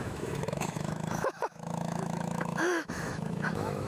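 Small dirt bike engine running with a steady note, cutting out briefly about one and a half seconds in and again just before three seconds, with a quick rev up and down between.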